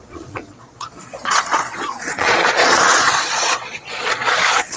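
Paper napkin rustling and rubbing as it wipes the mouth close to a clip-on mic: a loud scratchy rustle starting about one and a half seconds in and lasting about three seconds, after a few faint clicks.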